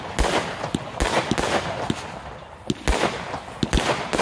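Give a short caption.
Fireworks display.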